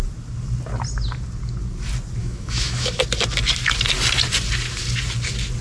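A cat meows briefly about half a second in, over a low rumble of wind buffeting the microphone. From about two and a half seconds in, a second or two of rustling and clicking is the loudest sound.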